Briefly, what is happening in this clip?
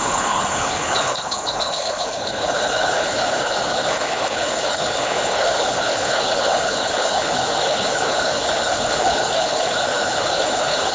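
Roundhouse 'Dylan' live steam model locomotive running light engine: a fast rhythmic beat and a steady high-pitched squeal.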